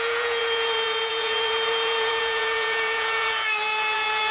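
Makita compact router running at a steady high whine as its bit cuts through a wooden board, throwing shavings. Its pitch drops slightly about three and a half seconds in as the cutting load changes.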